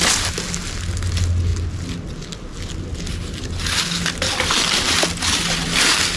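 Shovel digging into soil and leaf litter: irregular scraping, crunching strokes, loudest about half a second in and again around six seconds in, over a faint low hum.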